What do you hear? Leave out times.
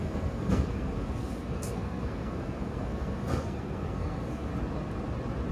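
Steady low rumble of a moving vehicle, with a few short clicks and rattles.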